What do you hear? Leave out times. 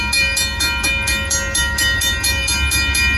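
Railroad crossing bells ringing steadily in an even, repeating strike, while an approaching Amtrak Texas Eagle passenger train adds a low rumble.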